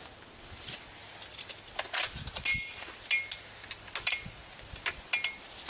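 Sharp metallic clicks and clinks from the M60D machine gun's parts as it is handled on its pedestal mount. There are about a dozen, the loudest about two and a half seconds in, and several ring briefly.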